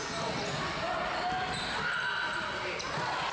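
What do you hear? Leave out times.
A basketball being dribbled on a hardwood gym floor during a game, mixed with players and spectators calling out indistinctly, echoing in a large gym hall.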